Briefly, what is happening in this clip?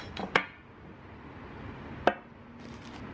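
Tableware handled on a tabletop. A quick run of clicks and knocks.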